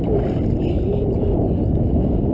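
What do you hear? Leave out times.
Steady rumble of wind on the microphone and water lapping against a small plastic fishing kayak.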